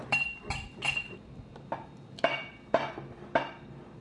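A kitchen utensil clinking against a mixing bowl while batter is mixed: about seven sharp, uneven knocks, each with a short ring.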